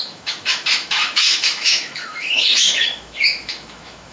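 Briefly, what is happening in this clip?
Pet budgerigars chirping and chattering in quick runs of short, high chirps.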